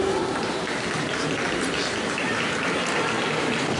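Sports-hall ambience: a steady murmur of crowd voices with scattered light clicks of table tennis balls. One sharp click comes near the end.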